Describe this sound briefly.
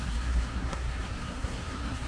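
Steady low outdoor rumble, with a few faint light ticks.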